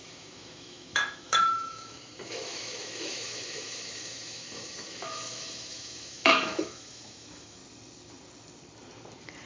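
Butter sizzling softly as it melts in an enamelware saucepan, with a wooden spatula knocking against the pot twice about a second in, leaving a brief ringing tone, and again about six seconds in.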